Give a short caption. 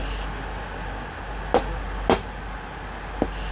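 Someone drawing on a writing board: about a dozen sharp, irregular taps as the tip touches down, with short scratchy strokes in between.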